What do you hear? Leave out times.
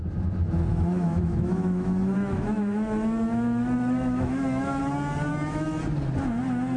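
Mazda RX-7 race car's rotary engine at full throttle, heard from inside the cabin.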